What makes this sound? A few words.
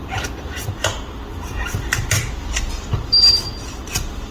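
repair tools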